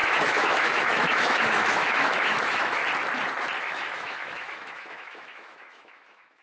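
Seated audience applauding, many hands clapping, fading away over the last few seconds.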